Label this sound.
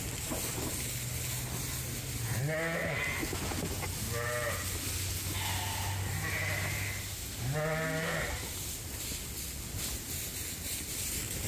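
sheep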